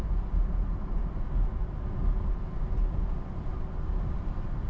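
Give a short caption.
Steady road and engine rumble heard from inside a moving car on a wet road, with tyre hiss.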